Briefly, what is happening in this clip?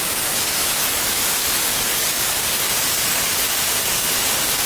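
Steady loud hiss of FM static from an RTL-SDR dongle's FM demodulator tuned across the 98 MHz broadcast band, with no station audio coming through, the receive fault the owner is asking about.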